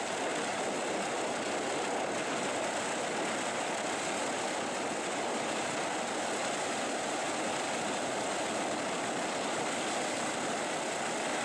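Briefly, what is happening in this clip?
Boeing B-29 Superfortress's Wright R-3350 radial engines running at idle just after start-up, a loud, steady drone.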